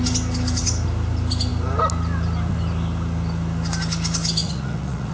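Barn swallows twittering in three short bursts of rapid, high chirps, over a steady low hum.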